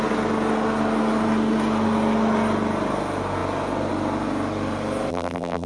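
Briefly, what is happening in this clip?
Firefighting helicopter hovering low over the sea with a water bucket slung beneath it, its rotor beating steadily over a constant engine hum.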